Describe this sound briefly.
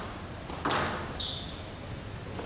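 A squash rally on a glass court.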